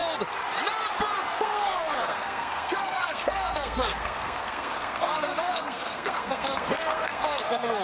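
Ballpark crowd cheering and yelling for a home run, many voices shouting over one another, with scattered claps and knocks.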